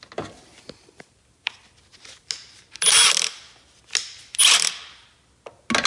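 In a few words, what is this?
impact wrench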